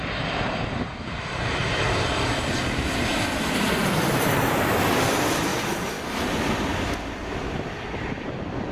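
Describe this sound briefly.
Twin-engine jet airliner on landing approach passing low overhead.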